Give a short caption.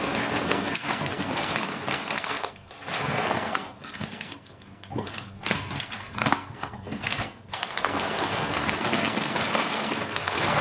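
Plastic dry-cat-food bag rustling and crinkling as it is handled and shaken, in long stretches with short pauses, with a few pieces of dry kibble clicking onto a plate.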